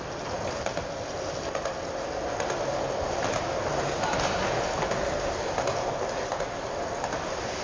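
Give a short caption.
Hard plastic wheels of a child's ride-on trike and kick-scooter wheels rolling and grinding along a concrete floor, a steady rumbling noise, echoing in the concrete garage.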